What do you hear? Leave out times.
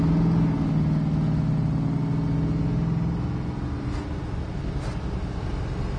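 1963 Dodge Polara's 426 Max Wedge V8 heard from inside the cabin while driving.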